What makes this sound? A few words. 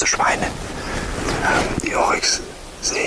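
whispering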